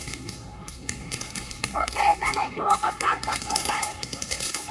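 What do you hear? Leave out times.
Airsoft guns firing in rapid strings of sharp clicks, with players' voices calling out over them.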